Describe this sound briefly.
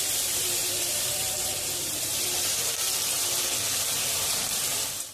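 Bakwan (vegetable fritter) batter sizzling in hot oil in a wok as spoonfuls are dropped in, a steady hiss that starts abruptly.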